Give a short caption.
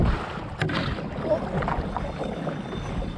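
Kayak paddle strokes splashing through the water, with water washing along the hull and wind buffeting the microphone.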